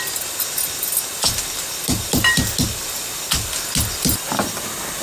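Pestle knocking on a stone grinding slab while crushing green chillies: about ten sharp knocks in uneven groups, starting about one and a half seconds in, with a faint clink or two.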